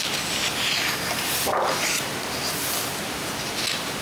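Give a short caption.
Paper pages of a large photo book turned by hand.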